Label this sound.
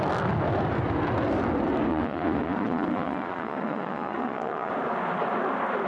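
jet engine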